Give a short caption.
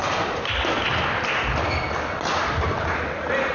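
Badminton rally.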